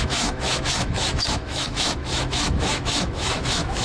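Silky pruning handsaw cutting through white pine with quick, even strokes, about four or five a second.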